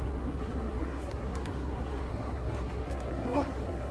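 Steady low outdoor rumble with faint voices in the background. A short wavering call rises and falls about three and a half seconds in.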